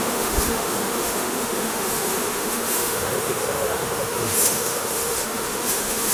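Honeybee swarm buzzing in a steady, even hum around an open hive box as the swarm is being hived.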